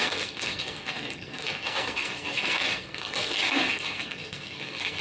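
Foil-lined Lay's potato chip packet being torn open and crinkled, with crackling rustles, then the chips poured out and rattling onto a steel plate.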